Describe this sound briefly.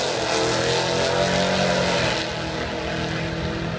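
LSX V8 in a Willys Jeep launching hard down a drag strip.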